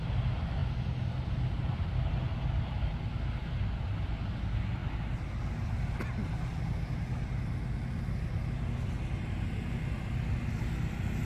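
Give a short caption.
Diesel engines of concrete mixer trucks running steadily while they discharge, a continuous low even hum.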